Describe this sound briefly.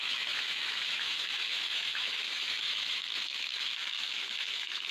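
Steady monsoon rain falling on a wet concrete courtyard, an even hiss.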